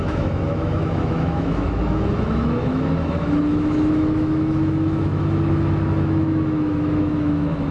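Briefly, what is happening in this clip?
Interior sound of a 2006 Gillig hybrid bus with a Cummins ISB 5.9L diesel and Allison EP40 hybrid drive, running steadily while stopped.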